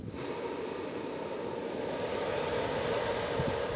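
Exhaust fan running: a steady rushing drone of air and motor that starts abruptly about half a second in.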